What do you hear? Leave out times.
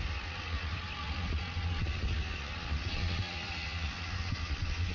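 Muffled riding noise from a bike's engine heard from inside a fanny pack: the motor runs steadily under irregular low rumbling and knocks.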